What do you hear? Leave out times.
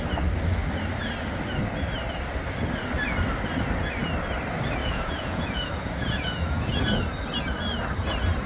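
Bombardier Flexity 2 tram approaching along street-running track, a low rumble under wind buffeting the microphone, growing louder and ending in a sharp clack as it draws level. Small birds chirp over it throughout.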